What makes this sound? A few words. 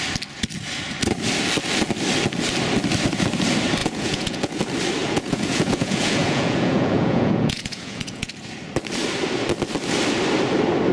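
fireworks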